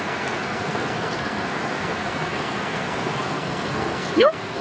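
Steady rush of running water. Near the end comes one short rising vocal sound, like a brief exclamation.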